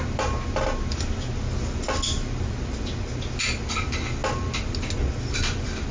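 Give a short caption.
Computer mouse buttons clicking now and then: short, sharp clicks at irregular intervals over a steady low hum.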